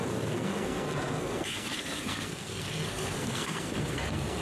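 Vegetables frying in oil in a large metal pot, a steady sizzle that grows brighter about one and a half seconds in, with a long-handled spatula stirring and scraping against the pot.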